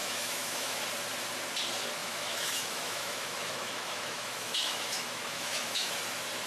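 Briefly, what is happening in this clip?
Steady rushing background noise of a restaurant kitchen, with a faint hum under it. Over it come a few short, light clinks and scrapes of a metal spoon against steel trays and containers.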